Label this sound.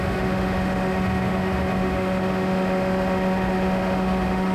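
bucket truck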